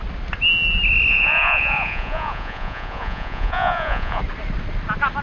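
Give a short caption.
Polo players shouting short calls to one another across the field, heard from a distance in bursts, with a few sharp knocks.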